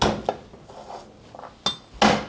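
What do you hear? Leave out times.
Sharp knocks of a kitchen knife against a wooden cutting board as garlic cloves are peeled.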